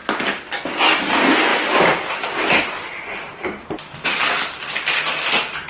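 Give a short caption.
A large cardboard flat-pack shelf box being cut open with scissors and unpacked: cardboard scraping and rustling, wrapping paper crinkling, and many short knocks and clicks as the flaps and wooden boards are handled.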